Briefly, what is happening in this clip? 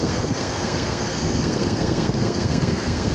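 Wind buffeting the microphone, a loud, steady rush, with a faint steady hum underneath.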